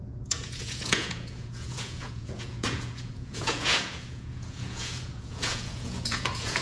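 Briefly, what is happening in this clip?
Wire-feed welder laying short tack welds along a steel plate edge.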